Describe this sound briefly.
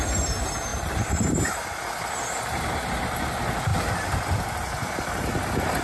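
Autocar ACX Labrie Automizer automated side-loader garbage truck pulling up and stopping.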